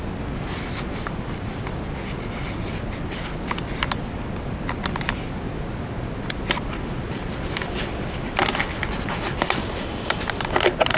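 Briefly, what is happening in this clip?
Steady hiss with scattered faint clicks and taps.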